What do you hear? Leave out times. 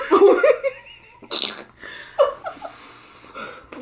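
Two women laughing.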